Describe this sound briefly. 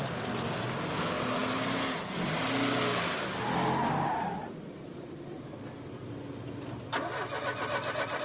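Car engine starting and revving as the car pulls away and drives close past, its pitch rising and falling with rising tyre noise.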